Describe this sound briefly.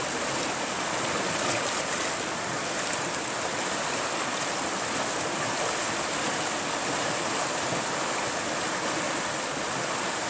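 Shallow river rapid rushing and churning steadily.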